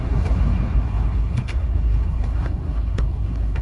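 A few sharp plastic clicks and snaps as a car side-mirror assembly is pried apart by hand, the sharpest about three seconds in, over a steady low rumble.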